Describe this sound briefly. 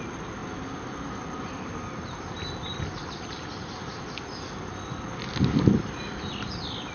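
Outdoor wind-and-water ambience with small birds chirping now and then.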